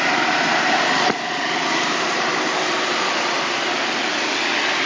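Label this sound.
vehicle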